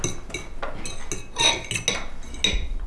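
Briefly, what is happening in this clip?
Cutlery on dinner plates.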